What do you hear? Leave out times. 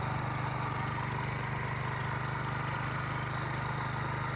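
A 6.5 hp outboard motor running steadily.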